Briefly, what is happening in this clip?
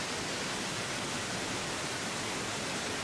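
Rio Espiritu Santo Waterfall plunging into its pool: a steady, even rush of falling water, mostly hiss with little low rumble.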